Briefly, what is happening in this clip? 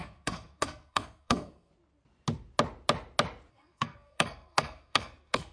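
Hammer blows on wood.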